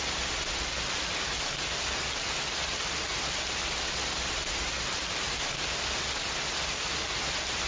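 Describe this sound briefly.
Steady, even hiss with no distinct strokes or knocks, unchanged throughout.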